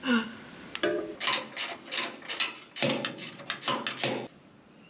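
Quick metallic clicks and knocks from hand work on a grease nipple at the cleaning fan bearing of a John Deere 9770 combine, several a second for about three seconds, stopping near the end.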